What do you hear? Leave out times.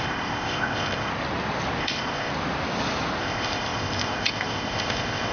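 Wooden sticks knocking together as they are set down on the forest floor.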